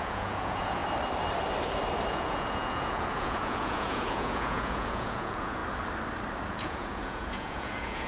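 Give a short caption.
Road traffic noise with a steady low rumble.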